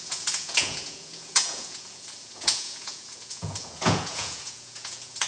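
Household knocks and clatter, like a cupboard or fridge door being opened and closed and things being handled: about six separate sharp knocks spread over a few seconds.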